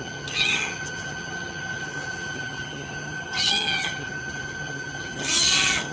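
Tabby cat meowing three times: a short high meow about half a second in, then two longer meows, each rising and then falling in pitch.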